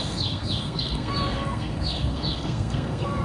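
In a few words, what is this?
bird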